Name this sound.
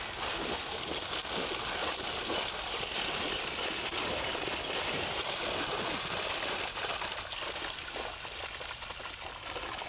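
fish splashing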